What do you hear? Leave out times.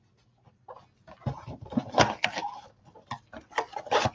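Paper and foil trading card packaging rustling and crinkling as a 2020 Panini Mosaic NFL card box is opened and its packs handled, in several irregular bursts.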